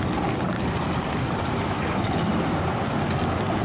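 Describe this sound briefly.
Steady running noise of a small river vehicle ferry's engine as the loaded ferry pulls away from the bank.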